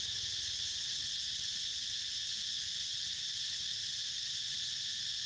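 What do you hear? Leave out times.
A loud, steady insect chorus: a continuous shrill drone in several high pitches.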